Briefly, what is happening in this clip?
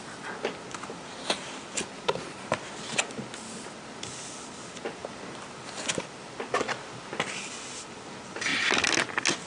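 Tarot cards being handled and dealt onto a cloth-covered table: light, scattered taps and slides as cards are drawn and laid down.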